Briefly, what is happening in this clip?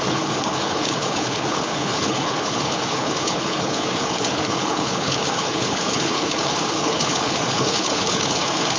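Hail pelting a van's roof and windshield, heard from inside the van: a dense, steady clatter of countless small impacts.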